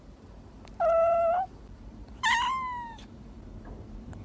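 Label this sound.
cat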